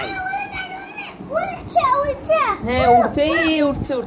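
A young child's high-pitched voice making wordless calls, several rising and falling in pitch, loudest about three seconds in.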